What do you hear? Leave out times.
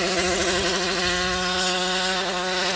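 Vintage moped's small two-stroke engine running hard at high revs, a steady buzz.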